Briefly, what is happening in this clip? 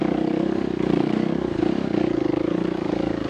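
Dirt bike engine running steadily at low revs, its note rising and falling several times as the throttle is opened and closed.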